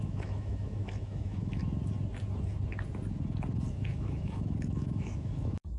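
A cat purring steadily, the rumble swelling and easing with each breath about every second and a half, until it cuts off suddenly near the end.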